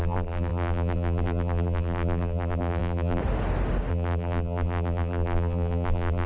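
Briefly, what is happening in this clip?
A boat's engine running with a steady low drone, and wind buffeting the microphone over it.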